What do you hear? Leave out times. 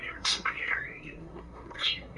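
Budgerigar warbling: a long run of fast chattering, squeaky notes and sharp clicks.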